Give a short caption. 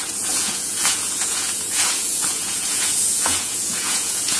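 Dried red chillies and curry leaves dry-roasting in a pan without oil, sizzling as a wooden spatula stirs them. The stirring brings a steady run of short, irregular scrapes and crackles.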